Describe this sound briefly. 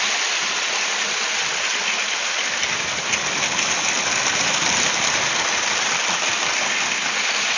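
Lego trains running on plastic track.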